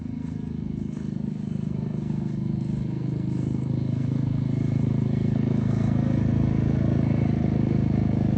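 RYOBI RYI2322E inverter generator's engine running at a steady speed. It grows steadily louder as it is approached, from about 63 to about 73 dB on a sound meter.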